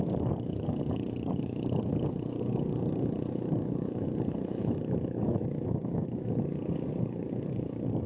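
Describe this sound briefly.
Motorcycle engine running while the bike is ridden along a paved road, mixed with steady road and riding noise.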